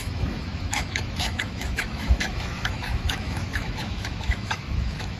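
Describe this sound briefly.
Giant panda chewing a carrot: irregular crisp crunching clicks, over a low steady rumble.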